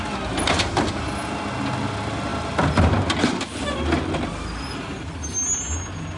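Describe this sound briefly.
Automated side-loader garbage truck working a cart. The diesel engine runs up and down to drive the hydraulic arm, with a rising and falling hydraulic whine, and there are several loud bangs and clatters as the cart is lifted, shaken out into the hopper and set back down.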